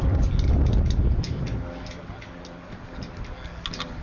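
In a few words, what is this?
wind noise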